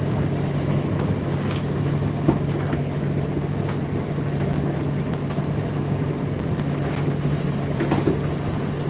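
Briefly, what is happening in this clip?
Indesit IDC8T3 8 kg condenser tumble dryer running mid-cycle: a steady low hum of motor and fans with the drum turning, and a few faint clicks and light knocks from inside.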